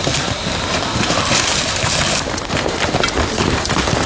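Footsteps of several people running on dry dirt and straw: a quick, irregular patter of footfalls that grows denser about two and a half seconds in.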